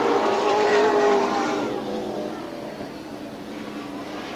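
A pack of super late model stock cars racing under power, their V8 engines loud at first and fading about two seconds in as the field draws away down the track.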